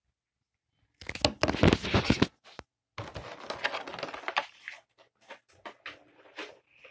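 Rustling and crackling of plastic packaging being handled close to the microphone. There is a loud rustle about one and a half seconds in, then softer crackling and a few scattered clicks.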